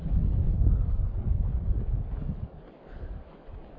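Wind buffeting the microphone: a low, uneven rumble that eases off about two and a half seconds in.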